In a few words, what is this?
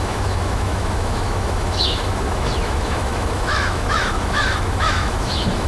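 crow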